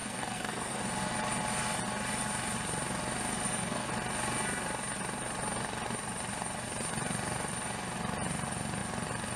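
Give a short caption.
Aérospatiale SA 365F Dauphin 2 helicopter, with twin Turboméca Arriel 2C turboshaft engines, running on the ground with its rotors turning ahead of takeoff. It makes a steady turbine and rotor sound with a constant high whine.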